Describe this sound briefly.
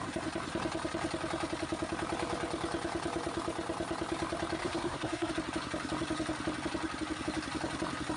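Belt-driven circular saw bench running steadily on its stationary engine, a continuous rapid pulsing drone, while the blade rips mahogany planks into boards.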